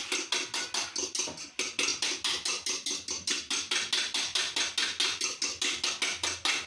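Eggs being beaten by hand in a bowl, the utensil clicking against the bowl in a steady fast rhythm of about seven strokes a second.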